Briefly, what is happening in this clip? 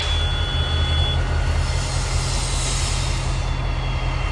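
BNSF EMD diesel locomotives idling with a deep, steady engine sound. Hissing air sounds over it.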